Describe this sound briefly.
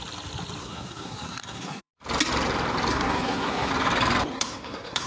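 Water running in a steel borewell casing pipe.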